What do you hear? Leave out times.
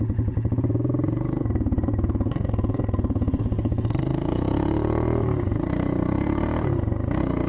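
Open-piped 110cc four-stroke single-cylinder pit bike engine, a tuned Honda-type unit with a 24 carburettor and a gutted exhaust.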